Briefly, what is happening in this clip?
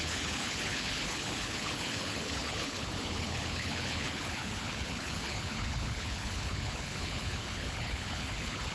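Heavy rain falling steadily in an even hiss, with car tyres swishing past on the wet road.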